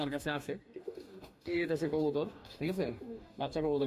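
Domestic pigeons cooing in a loft, mixed in with a man's voice.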